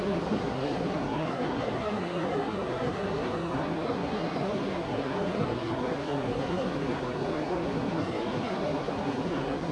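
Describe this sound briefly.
Fast, shallow river riffle rushing over stones: a loud, steady wash of turbulent water that does not let up.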